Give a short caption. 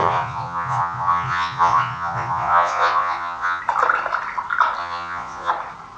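Bare hand stirring and squelching a thin wet acrylic screeding putty mix in a plastic bucket: a continuous, irregular sloshing with small wet splashes and clicks.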